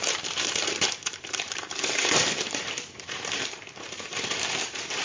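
Parcel packaging crinkling and rustling as it is handled, in a rapid run of crackles with the loudest crinkle about two seconds in.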